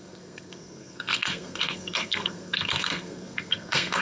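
Computer keyboard keys tapped in quick, irregular clusters, starting about a second in, as code is paged through in a text editor.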